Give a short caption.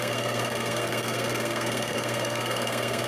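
8mm film projector running: a steady mechanical whirr and hum that does not change, with no other sound on the track.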